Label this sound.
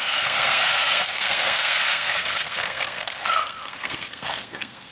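rustling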